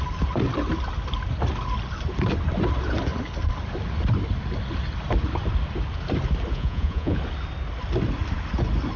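Water slapping and lapping against the hull of a small fishing boat rocking at sea, with irregular knocks and wind buffeting the microphone.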